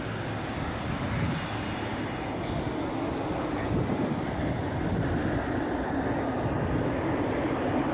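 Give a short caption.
Jet engine noise from a Boeing 777 Freighter's GE90 turbofans as the airliner taxis past on the runway.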